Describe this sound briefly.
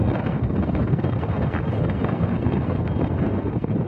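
Wind rushing over the microphone with road noise from a moving car, the phone held at an open side window.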